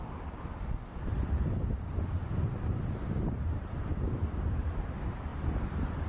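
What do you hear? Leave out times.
Road traffic heard up close: the steady rumble of passing motor vehicles.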